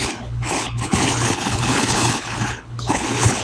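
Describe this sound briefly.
Paper wrapping crinkling and rustling in irregular crackles as a paper-wrapped plant is unwrapped by hand.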